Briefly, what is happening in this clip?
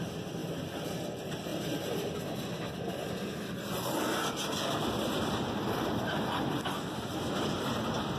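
Freight train tank cars rolling past: a steady rumble of steel wheels on the rails, with wind noise on the microphone.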